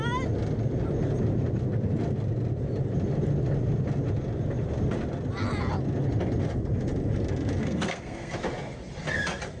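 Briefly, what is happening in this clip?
Bobsled roller coaster train running at speed through its trough, a loud steady rumble of wheels on the track.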